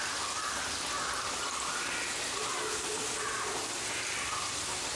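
Hot oil sizzling steadily around dough cakes frying in a shallow pan.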